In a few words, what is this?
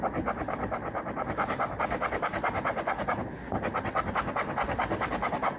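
scratch card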